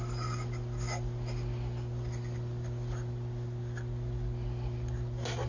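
Carved wooden puppet-head parts knocking and rubbing together as the face piece is fitted into the back of the head and handled, with a few light knocks, the sharpest near the end, over a steady low hum.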